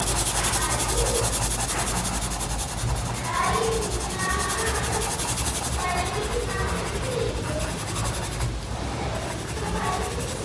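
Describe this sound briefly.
Colored pencil scratching faintly on paper as it shades in short back-and-forth strokes.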